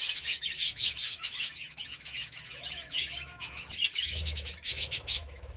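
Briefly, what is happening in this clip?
A flock of budgerigars chirping and chattering in a fast, dense, overlapping stream, with a steady low hum underneath.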